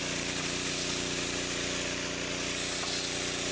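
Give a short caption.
Four-nozzle pressure-wash water broom spraying high-pressure water onto concrete, a constant hiss of spray over the steady hum of the pressure washer's engine and pump.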